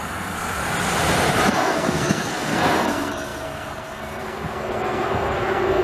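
Stadler Citylink tram-train running past on railway track: wheel and rail noise that swells and fades, with a steady motor hum in the second half.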